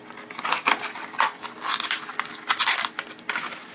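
Thin plastic film lid being peeled back from a small plastic snack tray, crackling and crinkling in irregular bursts, with one sharp click about one and a half seconds in.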